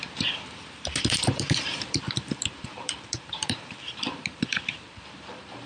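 Computer keyboard typing: a quick flurry of keystrokes about a second in, then scattered single key clicks that thin out near the end.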